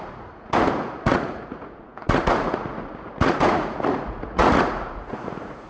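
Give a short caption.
Fireworks and firecrackers going off: a rapid, irregular string of sharp bangs, with crackling between them.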